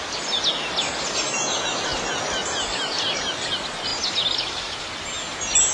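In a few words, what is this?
wind chime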